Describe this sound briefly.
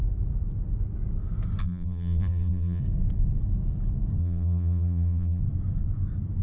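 Steady low rumble of road and drivetrain noise inside a Hyundai Sonata's cabin while it is driven, on a test drive after its 6-speed automatic transmission fluid was changed.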